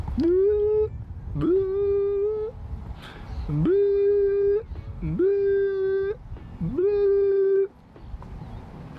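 A man's voice gives five loud, held calls. Each one slides quickly up from low into a single steady note lasting about a second, with short gaps between them.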